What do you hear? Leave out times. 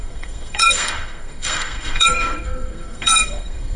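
Mechanical railway semaphore signal returning to stop.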